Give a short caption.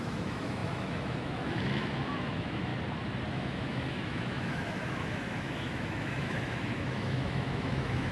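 Steady road traffic noise: vehicles running along a street in a continuous low hum and hiss.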